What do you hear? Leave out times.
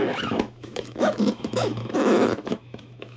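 Scissors snipping through packing tape and cardboard on a shipping box.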